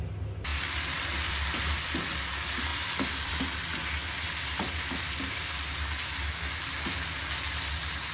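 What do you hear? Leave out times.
Kitchen sounds at the stove: a few quick knocks of a utensil against a cooking pot.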